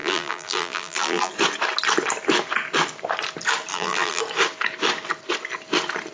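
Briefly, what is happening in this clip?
A person eating.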